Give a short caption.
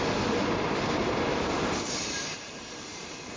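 Passenger train hauled by an SS8 electric locomotive running through the station.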